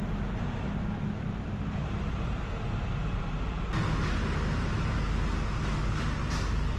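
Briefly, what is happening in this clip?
Road traffic: a motor vehicle's engine rises and falls in pitch as it goes by, over a steady low rumble.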